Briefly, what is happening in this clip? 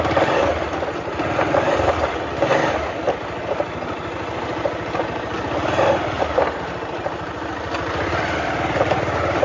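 Motorcycle engine running at low speed over a rough, rocky dirt track, with irregular knocks from the bumps.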